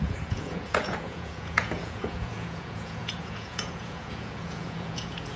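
Light, scattered clicks and clinks of an electric fan's metal motor parts, the aluminium housing and stator, being handled and fitted together by hand. A faint steady low hum runs underneath.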